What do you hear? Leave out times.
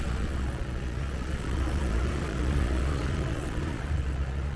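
City street traffic.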